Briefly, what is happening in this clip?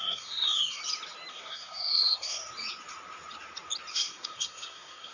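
Golden-bellied gerygone (rametuk laut) singing: shrill, thin whistled notes that mostly slide down in pitch, given in quick runs with short pauses between. A steady faint high tone hums underneath throughout.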